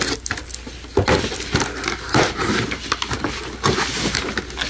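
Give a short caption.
Toy packaging being torn and crinkled by hand as the toy is pulled out of its box: irregular crackles and sharp snaps.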